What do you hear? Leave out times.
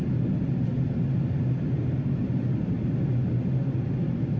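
Jet airliner cabin noise in cruise: a loud, steady low hum with rushing air above it.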